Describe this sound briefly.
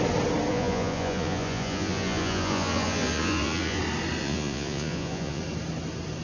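Road traffic passing by, cars and motorbikes, one vehicle after another swelling and fading.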